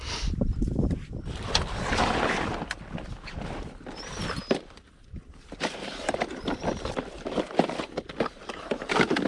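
Dobermans moving about on a boat's deck: claws clicking and knocking on the floor, with rustling and scattered knocks throughout and a short lull about halfway.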